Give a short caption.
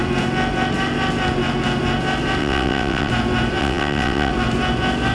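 Electric can opener's motor running steadily as it turns a can and cuts around the lid: an even whine over a low hum.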